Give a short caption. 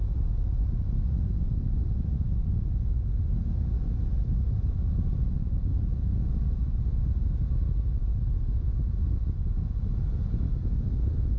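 BMW F700GS parallel-twin engine running steadily at cruising speed on a ride, under a constant low rumble of road and wind noise.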